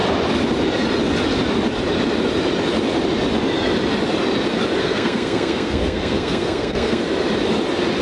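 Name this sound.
freight train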